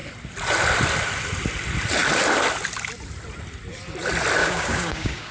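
Small waves lapping on a sandy beach, washing up in swells about every one and a half seconds, with a light click near the end.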